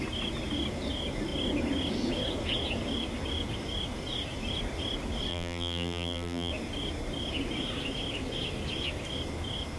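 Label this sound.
insect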